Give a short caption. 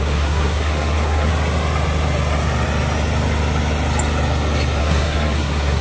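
LiuGong B160C crawler bulldozer's diesel engine running steadily under load as it pushes dirt, a deep steady hum with a fainter higher tone that wavers slowly in pitch.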